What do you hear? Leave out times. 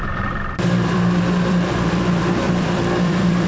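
Outboard jet-drive boat motor running steadily under way.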